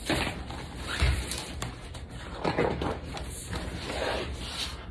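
Paper pages of a hardcover picture book rustling as they are turned, in several short soft swishes, with a thump about a second in.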